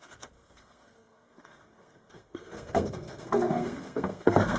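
Rummaging on a cluttered storage shelf: objects knocking and scraping as they are shifted and a board is pulled out, beginning about halfway in with several sharp clatters.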